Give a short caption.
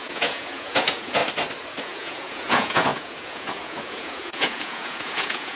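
Stones being picked up and dropped into a metal wheelbarrow tray.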